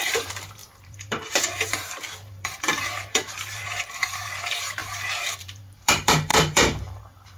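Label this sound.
spoon and pot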